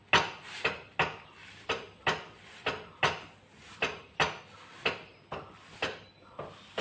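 A steady series of sharp knocks, about two a second, each ringing briefly, like utensils or a tool striking a hard surface.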